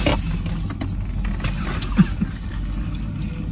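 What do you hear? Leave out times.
Steady low rumble of a car heard from inside its cabin.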